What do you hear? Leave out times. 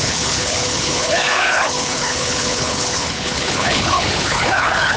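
Fire hoses spraying water onto a burning house, a steady rushing noise.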